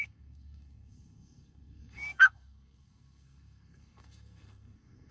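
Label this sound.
francolin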